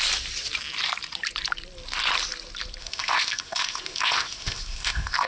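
Muddy shallow water sloshing and splashing in short, irregular bursts as someone works through mud by hand while hunting for fish.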